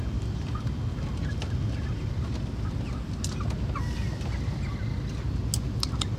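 Broiler chickens packed in plastic transport crates give short, faint peeps and chirps, one of them a falling peep near the end, over the steady low rumble of the transport truck. A quick run of sharp clicks comes about five and a half seconds in.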